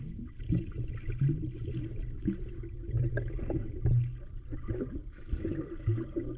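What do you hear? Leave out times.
Muffled underwater water noise picked up by a camera held below the surface while a snorkeler swims: a steady low rumble with many small knocks and clicks throughout.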